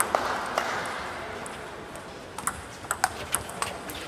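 Table tennis balls clicking off rackets and the table: a string of sharp, irregular pocks, bunched together again about two and a half seconds in.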